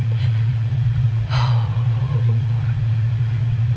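A steady low hum throughout, with a short breath or sigh about one and a half seconds in.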